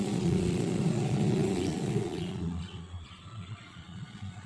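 Engine of a passing motor vehicle humming low, fading away about halfway through.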